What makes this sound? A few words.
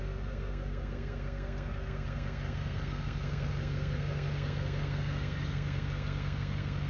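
diesel engine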